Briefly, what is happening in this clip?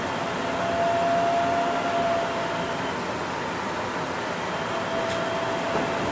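Seaside Line 2000 series rubber-tyred automated guideway train running, heard from inside the car: a steady rush of running noise with a thin, even whine that fades in and out several times.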